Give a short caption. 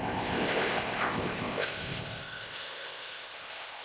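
Large horizontal band sawmill running, its blade cutting lengthwise through a big hardwood log: a steady hiss with a faint steady whine.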